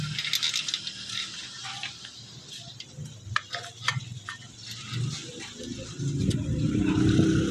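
Small metal motorcycle parts and hand tools being handled and fitted: scattered light clicks and rattles over low, uneven handling noise.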